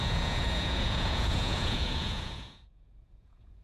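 Zip line trolley running fast along its steel cable: a loud, steady rushing whir with a high, steady whine. It cuts off about two and a half seconds in.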